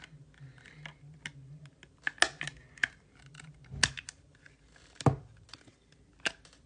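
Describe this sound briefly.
Clear plastic case being pressed and snapped onto an iPhone 11 Pro Max by hand: scattered clicks and knocks of plastic against the phone.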